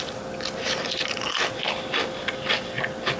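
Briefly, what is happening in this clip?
Kitchen scissors cutting through the crisp fried batter of a giant sweet-and-sour pork cutlet: a run of irregular crunches and snips.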